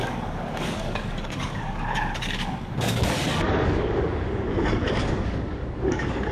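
SUV stunt car tilted up on two wheels, its tyres skidding on tarmac with the engine running, and a sharp loud bang a little over two and a half seconds in.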